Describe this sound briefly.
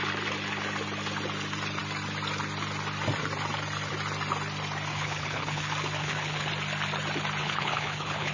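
Water pouring steadily from a pipe into a tarpaulin-lined fish tank and splashing on the agitated surface, with a steady low hum underneath.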